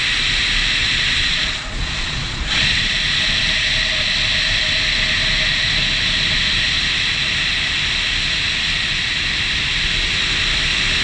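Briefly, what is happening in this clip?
Wind rushing over the microphone of a Suzuki DR-Z dual-sport motorcycle riding at speed.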